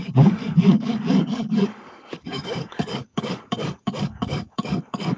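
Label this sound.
hoof rasp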